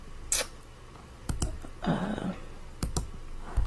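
A few quiet computer mouse clicks, some in quick pairs, with a brief voiced hum about two seconds in.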